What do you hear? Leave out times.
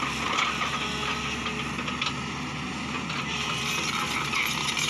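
Tata Hitachi EX200LC crawler excavator's diesel engine running steadily under digging load, with scattered knocks and scrapes as the bucket works through the soil.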